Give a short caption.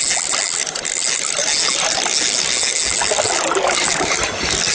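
Spinning reel being wound in against a hooked trout, its gears whirring and clicking, over the steady rush of river water.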